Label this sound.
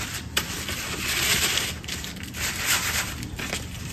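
breadcrumbs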